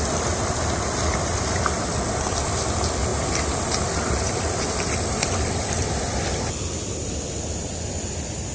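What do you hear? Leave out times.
Water rushing over a low concrete weir and down a shallow river.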